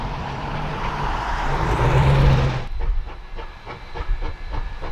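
Narrow gauge steam locomotive hissing steam, building loudly for about three seconds before cutting off sharply. It is followed by a regular clicking of the train's wheels over the rail joints, about four a second.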